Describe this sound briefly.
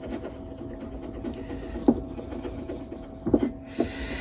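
A bar of green polishing compound being rubbed back and forth on a strop paddle to load it: faint dry scratching with a few light ticks.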